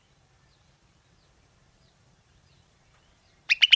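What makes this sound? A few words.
leafbird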